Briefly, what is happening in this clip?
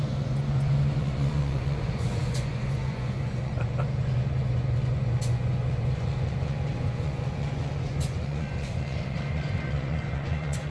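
Diesel-electric freight locomotive rolling slowly past, its engine running with a steady low drone, and scattered clicks from the wheels on the rail.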